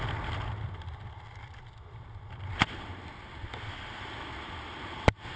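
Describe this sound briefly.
Wind rushing over the camera's microphone during a descent under an open parachute canopy.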